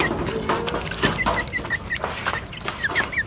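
Chickens and young ducks feeding at a plastic-bottle feeder: many short, high peeps from the flock, mixed with quick clicks of beaks pecking at the feeder.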